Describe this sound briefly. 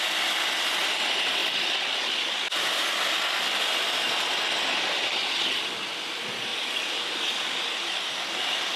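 Muttus M12X leafless hair dryer blowing steadily, a high-pitched rushing hiss, as hair is dried over a round brush. The level jumps abruptly a few times.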